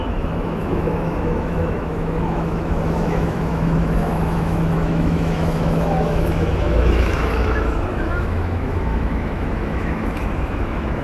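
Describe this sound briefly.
City road traffic.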